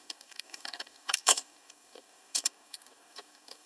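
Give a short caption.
Irregular small clicks and light metallic taps as a replacement resistor's wire leads are handled and bent into the solder lugs of a vintage Heathkit MM-1 voltmeter.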